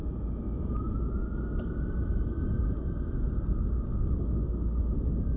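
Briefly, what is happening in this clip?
Steady wind rumble on the microphone of a moving e-bike, with an emergency vehicle siren wailing over it.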